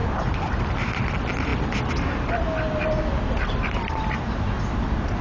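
Ducks calling now and then: scattered short calls, with one longer, slowly falling call about two and a half seconds in. A steady low outdoor rumble runs underneath.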